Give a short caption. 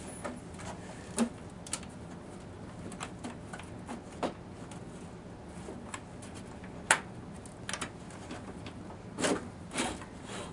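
Scattered knocks and clicks of the TRS-80 Model 4D's plastic case cover being handled and worked loose by gloved hands, over a faint steady hum.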